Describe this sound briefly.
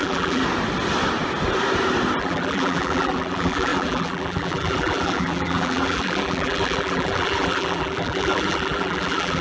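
Train passing close by.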